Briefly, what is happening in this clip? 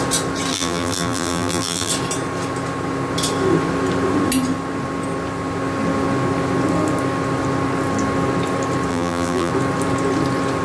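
Hot oil sizzling steadily as battered pieces deep-fry in a pan, with a steady electrical hum underneath from the induction cooktop.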